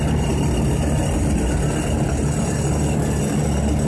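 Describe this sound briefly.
Diesel engine of a large XJ976-32D block-handling wheel loader running steadily as the machine drives under load carrying a heavy stone block.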